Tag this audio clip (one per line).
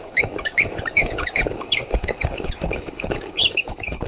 crank
device
cranking
squeaky